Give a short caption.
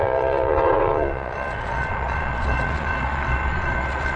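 Amtrak P42DC diesel locomotive's air horn blowing as the train approaches.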